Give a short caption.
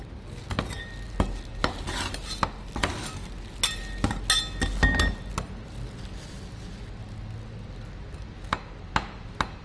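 Metal spatula scrapers chopping chocolate bars on a steel rolled-ice-cream cold plate.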